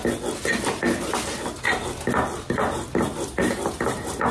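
A utensil clinking repeatedly against a metal bowl while food is mixed in it: sharp ringing clinks, about two or three a second, somewhat irregular.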